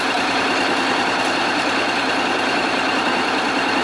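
Honda X-ADV's parallel-twin engine idling steadily.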